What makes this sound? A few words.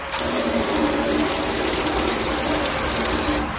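hose spray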